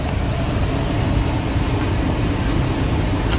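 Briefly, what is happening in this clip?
Car engine idling, a steady low rumble heard from inside the car.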